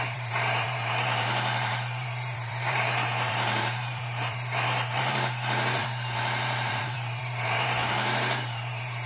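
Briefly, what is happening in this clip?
The hydraulic pump of a 1/14-scale RC hydraulic excavator runs with a steady hum.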